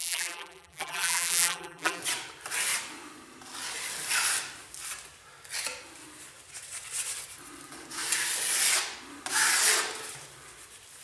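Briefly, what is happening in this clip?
Steel putty knife scraping across a wall in a series of irregular strokes, spreading fibre-reinforced filler over fibreglass mesh and stripping off the excess.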